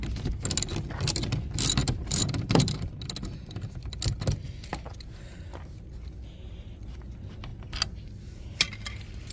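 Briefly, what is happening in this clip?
Hand ratchet with a 10 mm socket clicking in rapid runs with short pauses, as the window regulator motor's mounting bolts are backed out.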